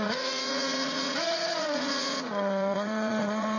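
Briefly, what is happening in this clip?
Formula One car's V8 engine revving hard, its pitch climbing, holding and dropping again several times.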